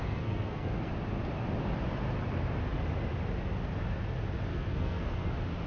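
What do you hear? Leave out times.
Motorcycle being ridden in slow city traffic among other scooters: its engine and the road noise run steadily.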